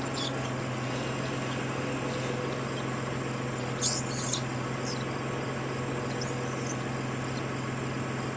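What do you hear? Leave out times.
Car running with its new Michelin Endurance XT wiper blades sweeping a wet windshield, a steady hum with a little squeak from the blades.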